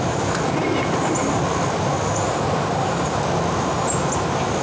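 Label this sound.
bird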